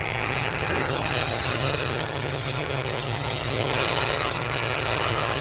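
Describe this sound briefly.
Diesel tractor engines running steadily while a tractor tows a loaded earth trailer through mud.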